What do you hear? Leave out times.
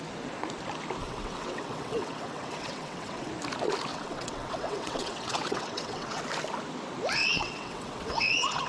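Shallow stream running over stones, with scattered splashes as a small hooked fish is played in and landed.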